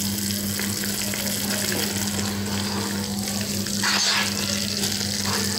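Minced beef simmering in water in a kadhai, a quiet steady bubbling sizzle over a steady low hum. About three and a half seconds in, a spatula stirs through the chopped onions with a short scraping rustle.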